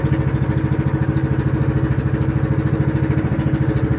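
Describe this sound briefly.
A boat's engine running steadily, with a fast, even pulse.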